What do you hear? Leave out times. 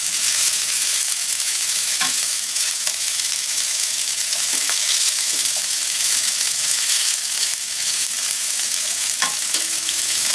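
Pork cutlets and sliced onion sizzling in a frying pan with a steady high hiss.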